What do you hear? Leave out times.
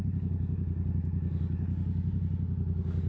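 Yamaha 689 cc parallel-twin motorcycle engine running at low, steady revs with an even pulsing beat as the bike is ridden slowly.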